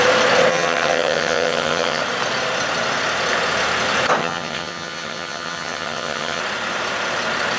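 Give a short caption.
2005 Ford F-750 bucket truck's engine running with the PTO engaged while its Lift-All boom is lowered.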